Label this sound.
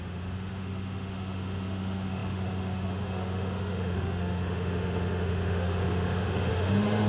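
car engine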